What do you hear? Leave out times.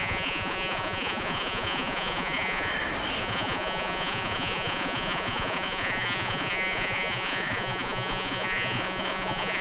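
Chorus of crickets and other insects, with frogs calling.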